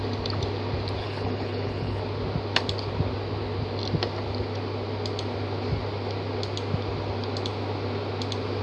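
Scattered keystrokes on a chiclet-style computer keyboard, a few irregular key clicks at a time, over a steady low hum.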